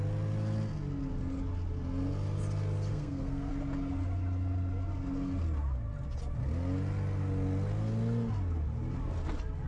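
Classic VAZ Zhiguli's inline-four engine revving hard while the car drifts on snow. The revs are held high, then drop and climb again several times, with a deeper dip about five and a half seconds in.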